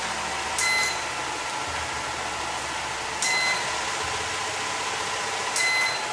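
Handheld controller of a slimming massage belt beeping as its buttons are pressed: three short high beeps, each with a click, about two and a half seconds apart. A low hum underneath changes in steps every couple of seconds.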